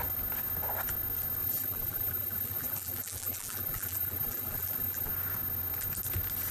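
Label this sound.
trading cards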